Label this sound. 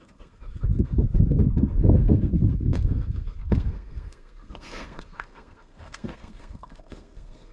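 dog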